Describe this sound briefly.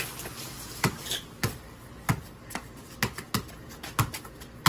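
A basketball being dribbled on brick pavers.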